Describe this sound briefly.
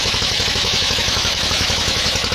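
Homemade engine-driven circular sawmill running steadily, its large blade ripping a teak log lengthwise into rafters, with the engine's fast even beat under the hiss of the cut.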